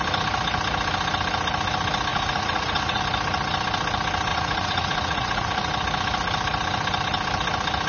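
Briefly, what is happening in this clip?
Van Hool T915 Atlino coach's rear-mounted diesel engine idling steadily, heard up close at the open engine bay, with a steady high whine over the low rumble.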